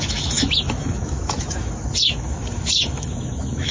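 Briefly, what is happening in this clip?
Sparrows chirping.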